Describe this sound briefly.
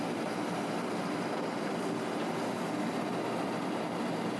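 A 2015 John Deere 310SL backhoe loader's diesel engine running steadily and loudly while the rear backhoe boom and bucket are worked on the hydraulics.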